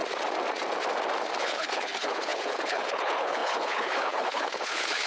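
Wind buffeting the microphone: a steady rushing noise full of fine crackles.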